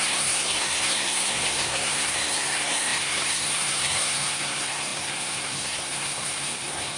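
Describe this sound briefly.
Water poured from a bowl into a hot pan of chicken and potato curry.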